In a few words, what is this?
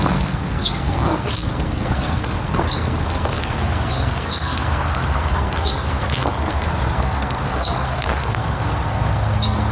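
bird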